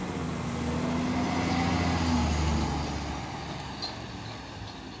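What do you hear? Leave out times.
Scania P420 tridem hooklift truck's diesel engine driving past.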